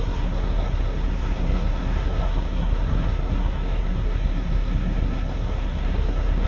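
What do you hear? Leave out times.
Helicopter in flight heard from inside the cabin: a loud, steady drone of rotor and engine with a deep rumble and a thin, high whine held steady.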